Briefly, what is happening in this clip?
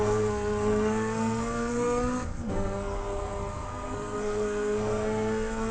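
Toyota Corolla AE92 race car's four-cylinder engine pulling under load, heard from inside the cabin.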